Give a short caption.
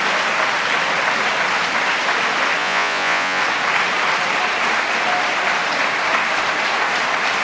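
Large audience applauding long and steadily after a lecture ends.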